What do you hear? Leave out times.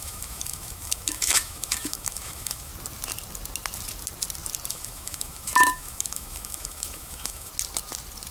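Wood campfire crackling with scattered sharp pops, as burning logs are set on the lid of a cast iron Dutch oven.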